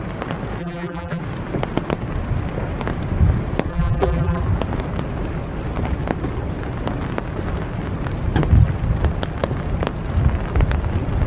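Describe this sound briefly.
Steady winter rain falling, with many sharp raindrop ticks scattered through it, over the low thuds of footsteps walking on a wet wooden boardwalk.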